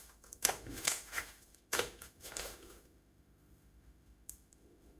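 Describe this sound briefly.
Glossy clear slime full of glitter being squeezed, pressed and stretched by hand, giving rapid sticky clicks and crackles. It comes in three stretches with two short pauses between them.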